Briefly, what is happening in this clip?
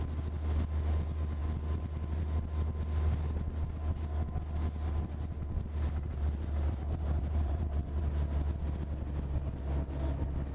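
Military jeep driving at a steady speed, heard from on the vehicle: a constant low engine drone with a faint high whine, mixed with wind noise and frequent small rattles.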